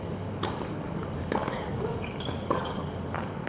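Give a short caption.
Tennis ball strikes in a doubles rally.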